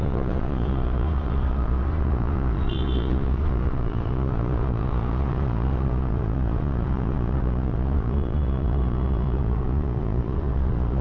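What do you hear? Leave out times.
City road traffic heard from a moving scooter: steady engine and road rumble, with several short vehicle horn toots from nearby traffic.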